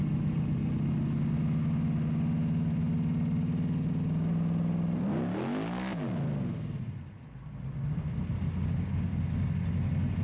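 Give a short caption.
Loud, steady rumble of a pro street Chevy Nova's engine heard from inside the cabin, pulling through traffic and cruising.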